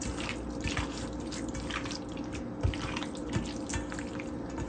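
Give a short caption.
Raw chicken pieces being mixed through a wet marinade of spices, cream and lemon juice in a stainless steel bowl: irregular soft squelches and light clicks.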